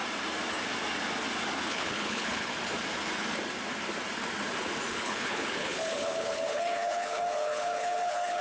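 Passenger carriages rolling past close by, a steady rush of wheel and rail noise. About five and a half seconds in, the steam locomotive W 945's whistle starts up, a held chord of several tones that keeps sounding.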